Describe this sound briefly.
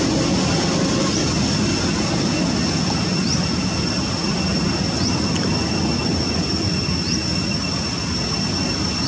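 Steady outdoor background drone with a constant high-pitched whine, broken by a few brief high chirps.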